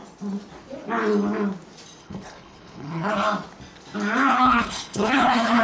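Two small dogs play-fighting, growling and whining in several short bouts, busiest in the last second or two.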